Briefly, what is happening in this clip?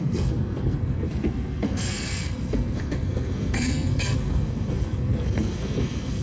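Norfolk Southern freight train's cars rolling past: a steady rumble of steel wheels on rail, clacking over the rail joints.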